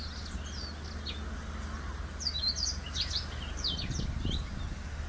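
Small birds chirping in many short, high notes scattered throughout, over a steady low rumble of outdoor background noise.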